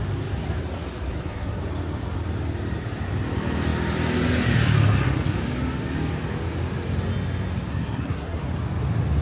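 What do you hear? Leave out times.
Road traffic noise, steady.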